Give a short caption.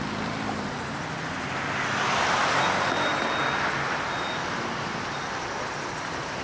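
Road traffic of a tow truck procession.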